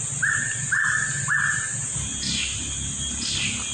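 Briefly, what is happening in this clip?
Tropical forest ambience: a bird gives short falling calls over and over, often in quick runs of two to four, over a steady high insect drone.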